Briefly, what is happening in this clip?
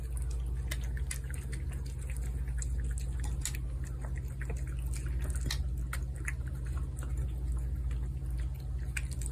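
A cat eating wet cat food off a plate: faint, irregular wet clicks of chewing and licking, over a steady low hum.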